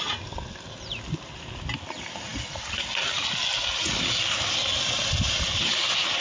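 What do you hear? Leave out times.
Raw mutton pieces sizzling in hot oil with onions and garlic in an aluminium pot, stirred with a steel ladle that scrapes and clicks against the pot.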